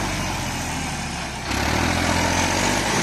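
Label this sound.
tractor engine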